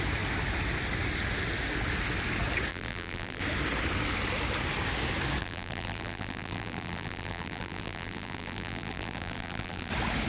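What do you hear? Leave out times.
Tiered stone fountain's jets splashing into their basin: a steady rushing of falling water, with city traffic running underneath.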